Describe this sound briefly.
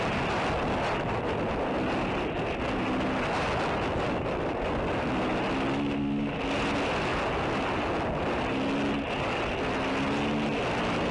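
KTM 350 EXC-F dirt bike's single-cylinder four-stroke engine running hard, its pitch climbing again and again in short revving pulls, under heavy wind noise on the helmet microphone.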